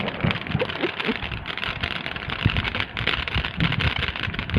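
Ground fountain firework spraying sparks, with a steady hiss and dense fine crackle.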